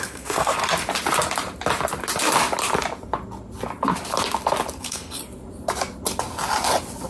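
Stiff plastic pouch of tomato powder being opened and handled: a run of crinkling, crackling clicks, loudest about two and a half seconds in, then sparser rustling as a measuring spoon digs into the powder.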